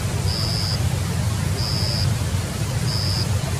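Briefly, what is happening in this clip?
Steady low rumble of outdoor background noise.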